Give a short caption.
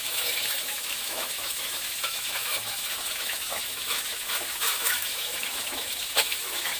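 Whole catfish deep-frying in a wok of hot oil.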